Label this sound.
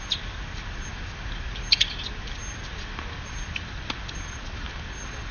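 tennis ball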